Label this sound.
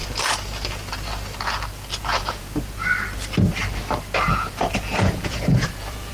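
packaging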